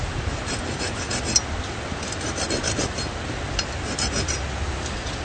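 Folding hand saw cutting a notch into a small dry branch: quick rasping saw strokes in three short runs, about half a second in, around the middle, and near the end.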